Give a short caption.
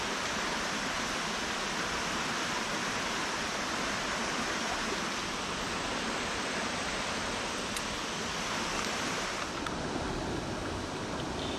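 Steady rushing of creek water running over rocks, with a couple of faint sharp clicks.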